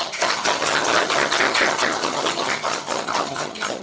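A small group of people clapping hands in a round of applause: dense, rapid claps that start suddenly and keep up steadily.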